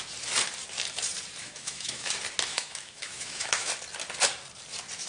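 Kraft paper pattern strips held down with adhesive tape being peeled off and gathered by hand: irregular crackling and rustling of stiff paper.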